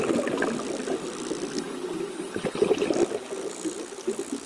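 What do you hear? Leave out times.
Scuba regulator exhaust bubbles heard underwater.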